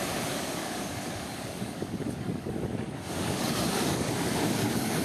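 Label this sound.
dump truck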